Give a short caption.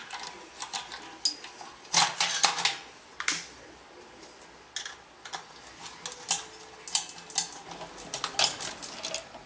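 Irregular metallic clicks, knocks and clinks of a cross-head screwdriver and cable connectors against the control unit and the stainless steel pot of an FJ 15 mini pasteurizer, as the cables are pulled off and the bolts unscrewed.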